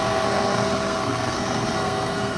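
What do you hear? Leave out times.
Okuma Millac vertical machining centre spiral-milling heat-treated 4340 steel with a 3/8-inch carbide ball end mill on a semi-finishing pass, cutting dry without coolant. It makes a steady whine of several held tones from the spindle and cutter, which shift a couple of times.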